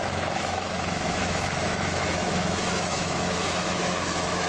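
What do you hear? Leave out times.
Helicopter flying low overhead, a steady low rotor beat with dense engine and blade noise.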